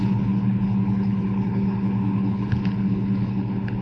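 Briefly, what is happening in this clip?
Steady low mechanical hum, like a motor running, with a few faint light clicks of glass bottles being handled.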